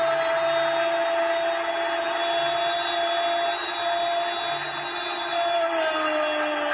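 A Spanish-language TV commentator's long held goal cry, "¡Gooool!", kept on one steady pitch and sliding slightly lower near the end, heard through a television speaker.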